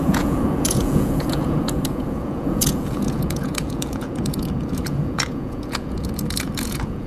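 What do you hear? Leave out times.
Small hard plastic miniature toys clicking and clattering as they are picked up and set back in a plastic compartment box, over the steady low rumble of a subway train running.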